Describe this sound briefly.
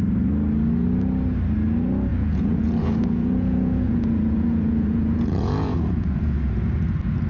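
Can-Am Renegade ATV's V-twin engine revving up and down as it ploughs through deep muddy water, with splashing now and then.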